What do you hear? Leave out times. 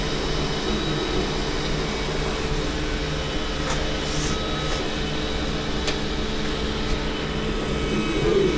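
Panospace FDM 3D printer running as it lays down its first layer, a raft: the stepper motors whine in several steady tones that shift as the print head changes moves.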